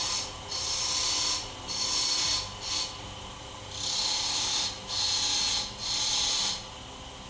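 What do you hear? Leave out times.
Wood lathe running with a steady hum while a turning chisel cuts into the spinning wood in short passes.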